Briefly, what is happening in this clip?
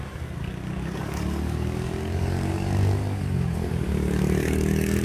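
An engine passing by.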